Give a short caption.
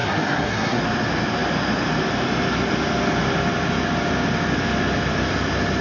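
Diesel multiple unit's engines running.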